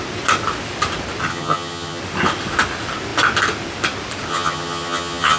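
Light clicks and taps of a wire bird cage's metal parts being handled and fitted together: a handful of sharp, irregularly spaced clicks among fainter ticks.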